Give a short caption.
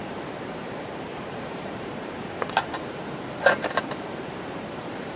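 Light metallic clinks from a stainless steel camping pot and its lid being handled.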